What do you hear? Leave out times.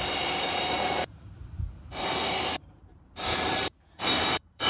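Table saw running with a low hum.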